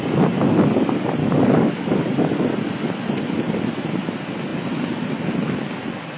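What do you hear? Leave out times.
Waterfall in full spate, swollen by heavy rain, running as a steady roar of falling water and spray.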